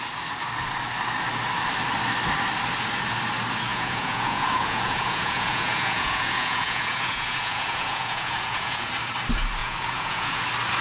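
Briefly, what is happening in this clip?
Marx 595 toy steam locomotive and its short train of 6-inch cars running on three-rail tubular metal track: a continuous clattering rattle of wheels over the rails with a steady motor hum, swelling and fading as the train passes close and moves away.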